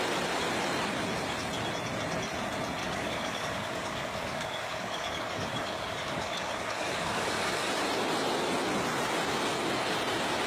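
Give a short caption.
Steady machinery running, a loud even noise with a constant hum through it.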